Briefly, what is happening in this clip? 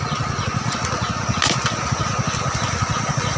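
Outdoor riverbank ambience.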